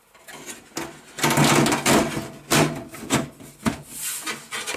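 Computer case side cover being slid into place, scraping and clattering, then a few shorter knocks and clicks as it is seated.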